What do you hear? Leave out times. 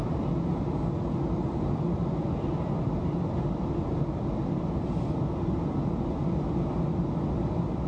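Steady cabin noise of a Boeing 737-800 descending to land, heard from a window seat: an even low rumble of engines and rushing air.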